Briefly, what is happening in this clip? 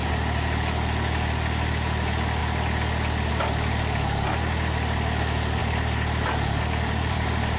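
Ditch Witch mini skid loader's engine running steadily while its hydraulics work the blades of a Bradco 2030 tree spade; the low engine note shifts a few times as the hydraulic load changes.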